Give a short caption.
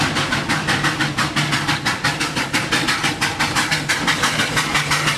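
Steam locomotive passing at close range, its exhaust chuffing in rapid, even beats amid the hiss of escaping steam, with the wheels clacking over the rails.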